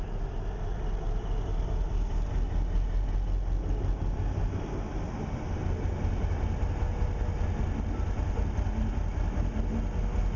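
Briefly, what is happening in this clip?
A diesel-hauled test train passing close: the locomotive's heavy engine keeps up a loud, steady low rumble while the wheels clatter over the rail joints.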